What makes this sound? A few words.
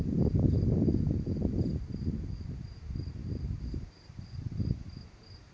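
thunder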